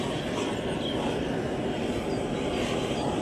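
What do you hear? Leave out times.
Propane gas blowtorch burning steadily with an even rushing noise, its flame played over a bitumen wrap on a wooden fence post to melt it onto the timber.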